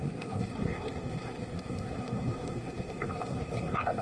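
Thick tomato sauce bubbling and popping in a large aluminium wok as it simmers. A brief sharp sound stands out about four seconds in.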